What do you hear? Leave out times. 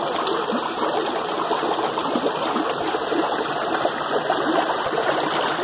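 Shallow creek water running over rocks, close by.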